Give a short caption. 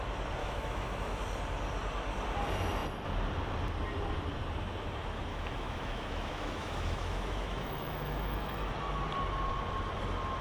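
ScotRail Class 158 diesel multiple unit idling at the platform: a steady low diesel rumble under a constant hiss.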